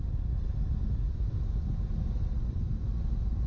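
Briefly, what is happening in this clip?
BMW F700GS parallel-twin engine running steadily while riding at road speed, mixed with a steady low wind rumble on the action camera's microphone.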